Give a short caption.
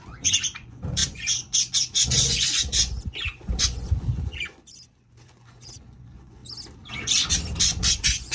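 Budgerigar hen moving about in a nest box with wood-shaving bedding, making bursts of scratchy rustling with budgie squawks and chirps, broken by quieter pauses.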